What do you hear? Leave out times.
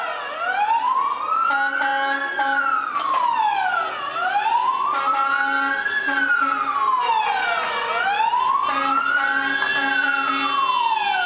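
Fire engine siren wailing.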